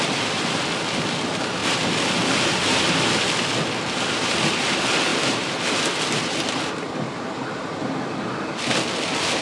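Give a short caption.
Heavy rain pelting a car's roof and windshield, heard from inside the cabin as a dense, steady patter.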